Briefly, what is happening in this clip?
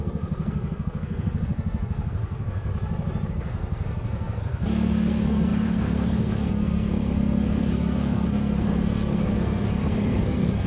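Side-by-side UTV engine running steadily while driving along a dirt trail, a continuous drone that rises and falls a little in pitch.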